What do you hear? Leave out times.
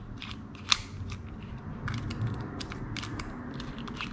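Precision screwdriver backing out a tiny screw from the side cover of a Shimano SLX BFS casting reel.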